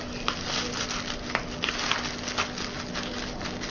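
Small scissors snipping through masking tape on bubble-wrap packaging, with the plastic wrap crinkling as it is handled: irregular crackles and snips.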